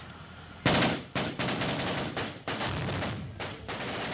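A loud bang about a second in, then rapid bursts of automatic rifle fire during a simulated assault on a building.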